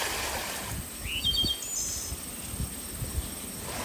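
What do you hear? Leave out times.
Flowing water from a stone spring, a steady rushing.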